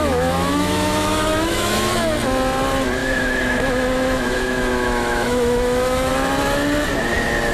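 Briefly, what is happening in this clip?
Yamaha XJ6's 600 cc inline-four engine under way.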